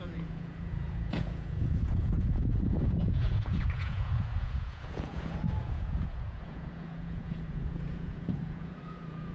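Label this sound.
sled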